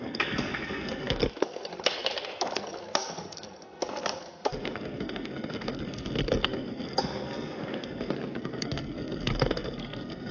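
Marbles rolling round inside a plastic funnel bowl: a steady rolling rumble with many sharp clicks as they knock together and drop through the hole. For about three seconds, about a second in, the rumble thins out and the clicks stand out more sharply.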